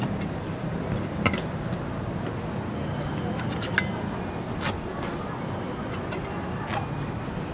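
Butcher's knife and cleaver clinking against a stainless steel table while cutting pork: a handful of sharp metallic clicks, a couple of them ringing briefly, over a steady background of market voices.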